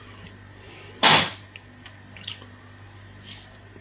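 One sharp, short eating noise about a second in that fades quickly, followed by only faint small sounds of fingers working food in stew.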